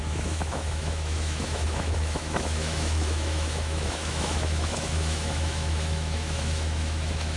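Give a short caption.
Engine of a small open motorboat running steadily as a low drone, with wind buffeting the microphone and water rushing past the hull.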